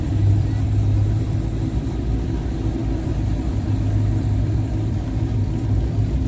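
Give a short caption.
Car engine idling close by, a low, steady engine note that holds unchanged throughout.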